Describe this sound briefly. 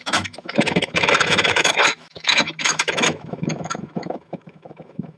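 Scraping, clinking and clicking of steel tooling being handled at a mill-drill, from an end mill being swapped in the spindle and work being moved in the vise.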